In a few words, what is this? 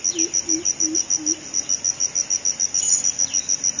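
insect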